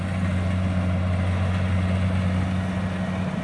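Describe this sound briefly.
Diesel engine of a 105X rice combine harvester running steadily as it cuts rice, a constant low drone that grows gradually louder as the machine draws nearer.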